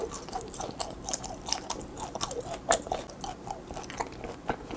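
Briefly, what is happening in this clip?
Close-up chewing of a pan-fried hotteok dumpling.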